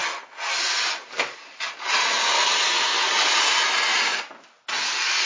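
Scissors cutting a sheet of thick craft wrapping paper: a few short strokes, then a long steady cut that breaks off briefly about four and a half seconds in and starts again.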